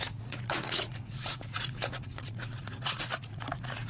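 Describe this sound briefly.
Hands handling and opening a small cardboard blind box and the foil wrapper inside it.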